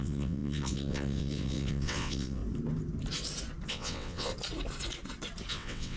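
Close-miked eating sounds: repeated small clicks and taps of cutlery on plates and mouth sounds of chewing, over a steady low rumble.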